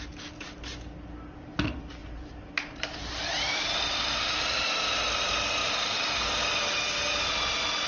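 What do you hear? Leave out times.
Cordless drill spinning a scrub-pad attachment against a car's painted fender.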